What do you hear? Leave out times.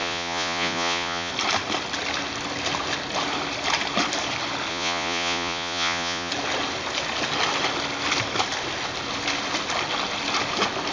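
Steady splashing of a swimmer's arms and legs churning the water in a pool lane.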